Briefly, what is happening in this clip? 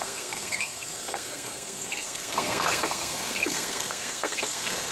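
Wooden chicken tractor dragged across grass pasture.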